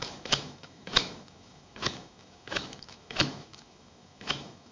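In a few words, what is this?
trading cards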